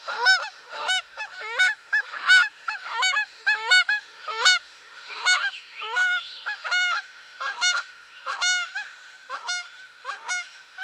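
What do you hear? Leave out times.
A flock of large birds honking over and over.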